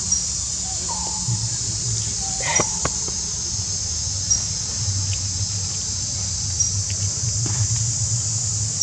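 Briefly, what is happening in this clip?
Steady high-pitched chorus of insects, with a few brief chirps and faint clicks over it.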